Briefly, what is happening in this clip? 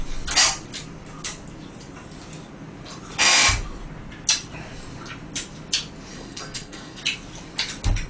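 Sounds of eating at a table: scattered clicks, knocks and handling noises from plates, a cardboard chicken box and a plastic drink bottle.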